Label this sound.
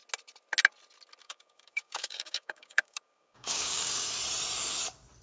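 cooking spray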